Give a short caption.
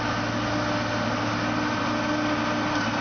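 Motor grader's diesel engine running steadily under load as its scarifier rips up the old gravel road surface.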